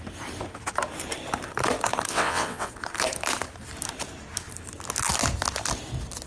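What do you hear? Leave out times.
Plastic shrink wrap being cut and torn off a plastic tank kit, crackling and crinkling in irregular bursts.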